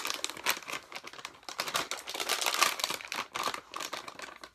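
A dog-treat pouch being opened and handled: irregular crinkling and rustling of the packaging, busiest in the middle.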